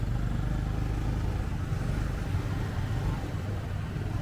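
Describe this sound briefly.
Motorbike street traffic: a steady, loud, low rumble of engines.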